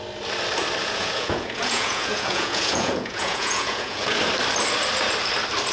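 FIRST Tech Challenge robot's motors and mechanisms whirring as it drives and works. Three sharp knocks come through it, the loudest about three and a half seconds in.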